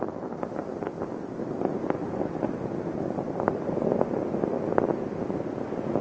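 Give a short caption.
Space Shuttle Discovery's rocket engines and solid rocket boosters heard from the ground during ascent: a steady low rumble broken by irregular sharp crackles.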